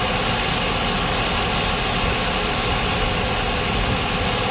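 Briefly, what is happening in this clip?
John Deere 4040 tractor's six-cylinder diesel engine running steadily, driving a grain auger that carries shelled corn from a dump truck's hopper up into a grain bin.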